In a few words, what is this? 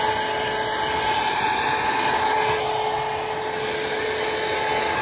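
hair dryer brush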